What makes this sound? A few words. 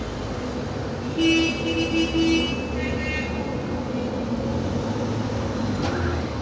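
vehicle horn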